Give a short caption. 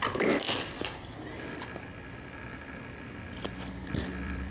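Small scissors cutting strips of adhesive first-aid tape, with the tape crackling as it is handled.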